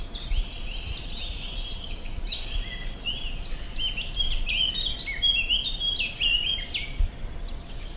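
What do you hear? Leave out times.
Many birds chirping and singing, short high calls overlapping one another, over a faint low rumble.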